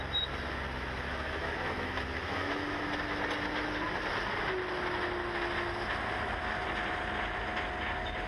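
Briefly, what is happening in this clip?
Caterpillar 299D XHP compact track loader running, its diesel engine a steady low rumble, with whining tones that step up and down in pitch several times as the machine moves and works its lift arm.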